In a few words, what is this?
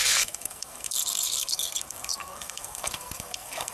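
frying food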